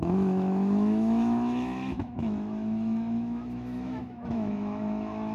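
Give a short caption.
Rally car on a gravel stage, its engine running at high revs with a hiss of gravel under the tyres.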